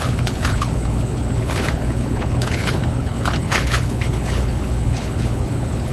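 Large stockpot of water at a rolling boil on high heat as dry spaghetti goes in: a steady low rumble with scattered crackles and clicks, the loudest a few about three and a half seconds in.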